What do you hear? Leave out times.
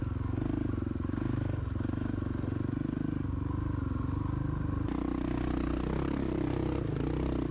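KTM 450 EXC-F single-cylinder four-stroke dirt bike engine running while being ridden off-road, its revs rising and falling sharply a few times, with clatter from the bike over rough ground.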